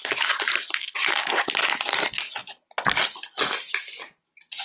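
Foil wrapper of a Panini Select trading-card pack being torn open and crinkled by gloved hands, in a string of irregular crackling bursts.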